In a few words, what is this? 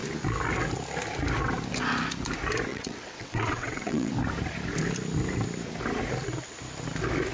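lion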